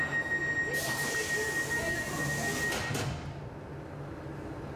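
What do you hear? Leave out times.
Stockholm metro C15 train pulling into a station and stopping.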